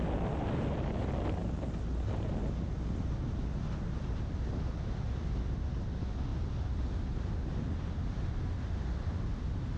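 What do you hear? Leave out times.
Steady wind buffeting the microphone over the rush of water from a boat under way on a lake.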